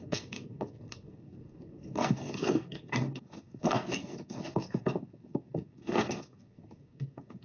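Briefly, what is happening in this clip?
Kitchen knife trimming and halving fresh green beans on a plastic cutting board: irregular sharp clicks of the blade cutting through the beans onto the board, some in quick runs, with short pauses between.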